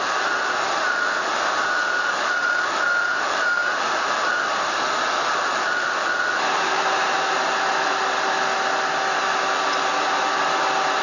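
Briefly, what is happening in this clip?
Portable band saw running and cutting a steel bracket, a steady motor hum with a whining tone.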